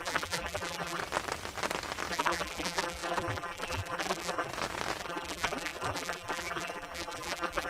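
Light rain pattering on the fabric roof of a hunting blind: a faint, steady run of many tiny ticks.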